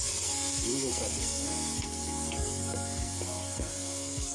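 Thick masala sizzling and steaming in a hot pan as hot water is poured in to loosen it, with a spoon scraping and clicking against the pan now and then.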